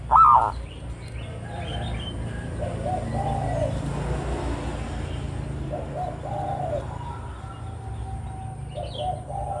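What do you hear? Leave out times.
Zebra dove (perkutut) calling.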